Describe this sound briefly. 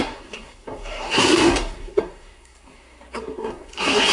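Cordless drill/driver driving the screws into a refrigerator freezer's back panel, in four short bursts.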